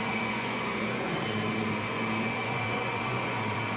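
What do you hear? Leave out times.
Kirby upright vacuum cleaner running steadily as it is pushed over carpet.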